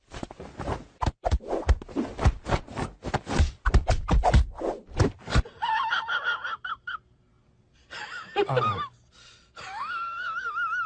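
A hand rapidly patting a cat's belly: quick, irregular pats at several a second for about five seconds. Then come a few high, wavering squeaky cries, the last one wobbling up and down in pitch near the end.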